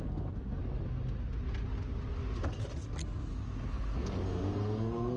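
Side-by-side UTV engine running hard over rough dirt track, with a few sharp knocks around the middle; from about four seconds in the engine revs up, its pitch rising steadily.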